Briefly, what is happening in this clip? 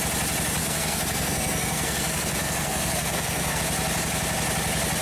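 Band sawmill running steadily as its blade cuts lengthwise through a large kenitu (star apple) log: a constant, loud mechanical drone with a steady low hum.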